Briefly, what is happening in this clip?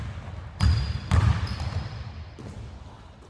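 Basketball dribbled on a gym floor.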